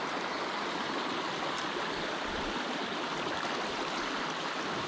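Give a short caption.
Mountain creek running over a shallow rocky riffle: a steady rushing and babbling of water. A few light clicks sit over it.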